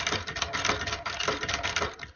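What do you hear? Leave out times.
Singer 29K leather patcher sewing machine running, a fast, steady clatter of needle strokes with a few short breaks.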